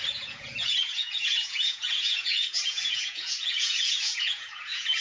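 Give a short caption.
Budgerigar chicks begging as the hen feeds them: a continuous high, rasping chatter of quick cheeps.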